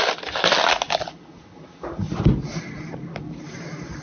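A candy wrapper crinkling as it is handled: a bout of crackling in the first second or so, then a shorter bout with a sharp click about two and a half seconds in.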